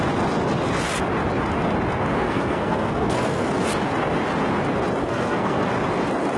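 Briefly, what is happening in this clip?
Loud, steady rushing noise of wind buffeting the microphone, broken by several short gusts of brighter hiss.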